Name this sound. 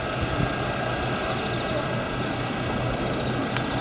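cicadas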